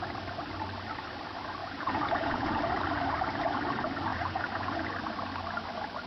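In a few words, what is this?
spring water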